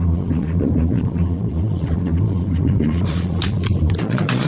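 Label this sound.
marker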